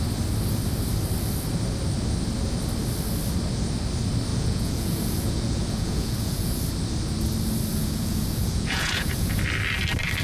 Part of my late morning walk on August 31 with my long fiberglass NFB white cane, 3 block lengths of walking around the block. It starts on a broken sidewalk mostly covered by grass, so my cane is quiet. Then I hit normal sidewalk a bit before I turn on the first of 2 brick streets. At about 03:00 you start to hear some traffic on the busier of the 2 brick streets. They're not yellow brick roads, but Atchison Kansas is known for them. Birds, crickets, daytime cicadas and my cane hitting different things like sidewalk, leaves near the edge of the sidewalk, a big square trash can, and at 04:39, the top of a low brick wall which at 04:52 I sit down on for a minute. Some sort of heavy machinery can be heard in the far distance. I get back up and continue walking. I clip the recording just before I hit a rough spot that rattles my mic. Just before that a dog is barking in the distance.
Atchison, atmosphere, barking, birds, blind, breathing, brick-road, brick-street, brick-wall, cicadas, city, crickets, dog, fiberglass, field-recording, footsteps, Kansas, leaves, light-wind, neighborhood, shoes, small-town, soundscape, summer, tennis-shoes, traffic, visually-impaired, walk, walking, white-cane